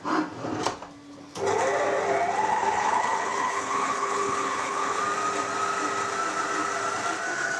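FIRST planetary stand mixer kneading meat forcemeat with pork fat. After a few knocks, its motor starts about a second in with a loud whine that slowly climbs in pitch, then winds down with a falling whine near the end.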